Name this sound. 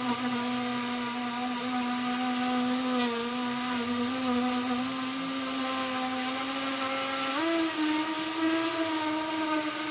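orbital sander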